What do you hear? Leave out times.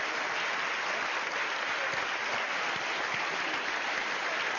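Large audience applauding: dense, steady clapping that holds without a break.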